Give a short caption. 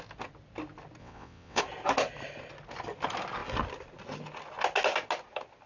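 Hard plastic parts of a Bruder John Deere 7930 toy tractor being handled: irregular clicks, clacks and knocks as the front loader's arm and grab bucket are worked by hand and the tractor is picked up and tilted.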